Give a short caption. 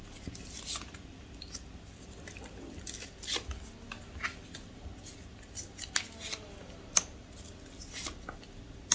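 Tarot cards being laid out and turned over by hand.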